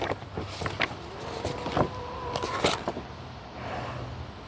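Paper leaflets and a manual rustling and tapping against a cardboard box as they are handled, a few short crisp sounds. A faint steady hum sounds for about a second midway.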